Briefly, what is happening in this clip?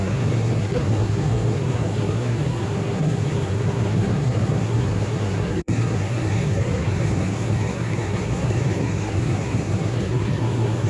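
Steady low rumble from a gas stove under a large pan of braised ribs simmering.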